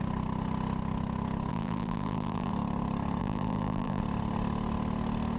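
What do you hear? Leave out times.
Racing go-kart engine at speed, heard from the driver's seat, its revs dropping off under braking and climbing again as the throttle opens.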